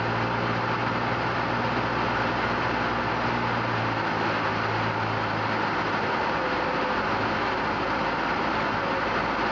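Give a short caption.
Single-engine light aircraft's piston engine and propeller droning steadily, heard from inside the cockpit together with airflow noise.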